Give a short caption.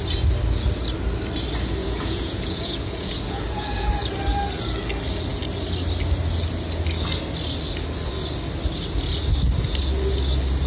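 Two kittens chewing dry cat food: faint, quick, crisp crunching clicks that run on without a break.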